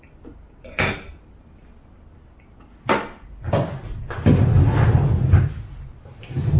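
Knife and fork clinking and scraping on a dinner plate in several separate strokes, with a longer scrape about four and a half seconds in.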